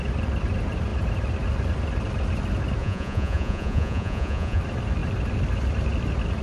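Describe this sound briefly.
Large diesel truck engine idling with a manifold-split (mani-wari) exhaust, a deep, steady rumble.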